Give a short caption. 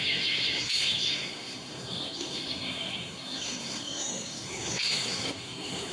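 Several woodland birds singing, with overlapping warbling and trilling phrases coming and going.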